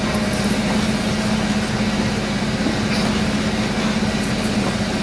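Steady hum and hiss of the hall's air conditioning, unchanging throughout.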